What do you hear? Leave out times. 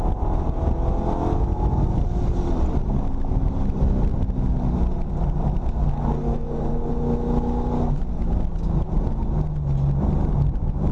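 Ford 351 Windsor V8 in a BMW E34 race car, heard from inside the stripped cabin under hard acceleration on track. The revs climb and drop several times through gear changes and braking.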